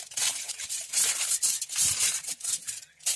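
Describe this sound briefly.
Irregular crinkling and rustling with bits of scraping, the sound of sheet material being handled.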